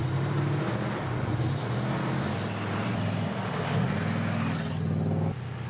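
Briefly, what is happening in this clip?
Engine of a 1979 Buick LeSabre circle-track race car, running and revving loudly with its pitch rising and falling.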